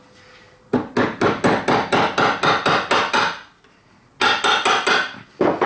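Rapid hammer taps on metal, about five a second, in three runs: a long run of around a dozen blows, then two shorter runs. Each tap is sharp and rings briefly.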